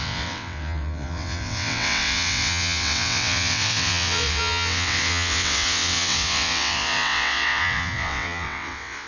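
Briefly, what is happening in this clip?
Mazda 929 drifting on packed snow: its engine revs under throttle, changing pitch in steps, with tyres hissing through the snow.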